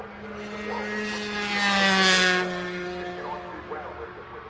Unnamed Road, Derby, UK - British Motorcycle Grand Prix 2004 ... 125 ...
British Motorcycle Grand Prix 2004 ... 125 qualifying ... one point stereo mic to mini-disk ...
July 2002